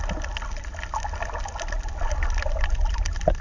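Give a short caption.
Muffled water sloshing and gurgling picked up by a camera under the water's surface, over a steady low rumble, with a few louder surges.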